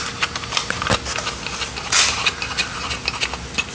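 Hands handling a motorcycle's plastic side cover and its metal bracket while fitting them back into place: scattered light clicks and scrapes, with a sharper knock about a second in and a brief scrape about two seconds in.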